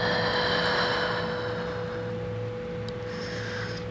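A bell-like ringing tone holds steady and slowly fades. Its higher overtones die away over the first few seconds, and a soft breathy exhale sits under it in the first second or two.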